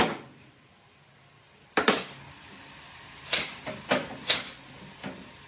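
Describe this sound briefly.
Sharp wooden knocks and taps as carved wooden altar panels are handled and fitted together, some in quick runs of several knocks, others single.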